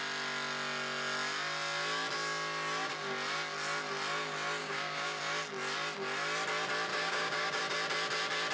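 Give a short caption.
Pickup truck doing a burnout: the engine is held high in the revs while the rear tyres spin.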